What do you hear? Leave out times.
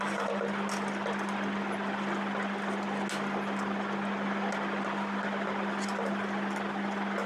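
Scattered sharp plastic clicks and taps from a phone tripod's pan head and phone holder being handled and adjusted.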